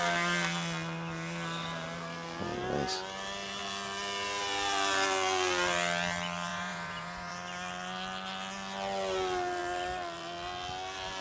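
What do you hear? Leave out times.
Control-line model airplane's motor and propeller buzzing steadily as the plane circles on its lines, the pitch wavering up and down and the sound swelling and fading as it sweeps round past the microphone on each lap.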